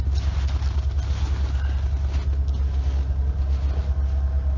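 Snowmobile engine left idling, a steady low rumble, with a few crunching footsteps in snow near the start and about halfway through.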